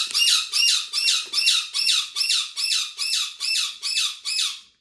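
A pet green parakeet squawking over and over, harsh high calls about three a second, stopping near the end.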